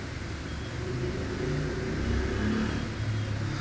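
A low background rumble with a faint wavering hum, swelling slightly in the middle.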